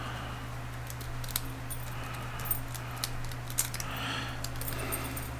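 Triple-rake lock pick worked in a padlock's keyway against a tension wrench: faint, irregular metallic clicks and scrapes as the rake runs over the pin tumblers.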